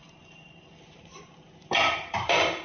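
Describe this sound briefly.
Aluminium pressure cooker lid clanking as it is lifted off the cooker.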